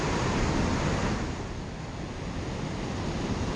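Ocean surf breaking and washing up a sandy beach, a loud steady rush that swells about half a second in and eases slightly after.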